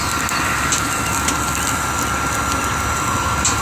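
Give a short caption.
BioLite CampStove burning sticks hard with its fan running: a steady rushing with a thin steady whine, broken by a few sharp crackles and pops from the burning wood.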